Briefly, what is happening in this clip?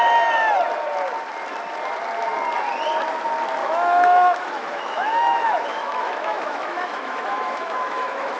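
Concert audience applauding and cheering.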